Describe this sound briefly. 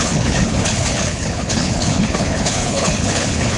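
Freight train of boxcars rolling past, their steel wheels clicking steadily over the rail joints.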